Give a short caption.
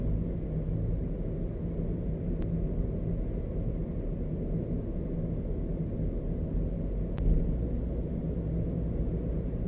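Steady low rumble of engine and road noise inside a moving Honda car's cabin.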